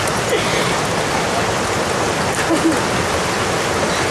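Steady rushing water noise, like rain or a running stream, with a couple of brief soft sounds about half a second in and near three seconds.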